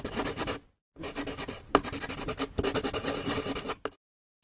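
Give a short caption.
Scribbling on paper.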